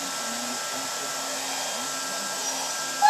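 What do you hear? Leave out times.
Handheld hair dryer running steadily, with a puppy whining and yelping at it several times over the blower noise.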